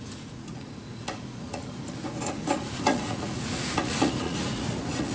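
Power cord being fed through a rubber grommet in a sheet-metal meter housing: scattered small clicks, taps and rubbing of cable against metal, coming more often and getting louder toward the end.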